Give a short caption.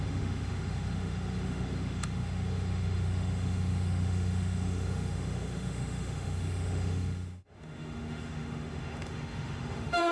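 A steady low engine drone, gliding up and down in pitch a few times.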